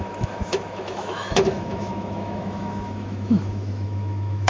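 A metal baking tray drawn out along a wire oven rack, clinking and knocking on the rack with a rustle of aluminium foil; a loud knock comes about one and a half seconds in. From then on a low steady hum runs underneath.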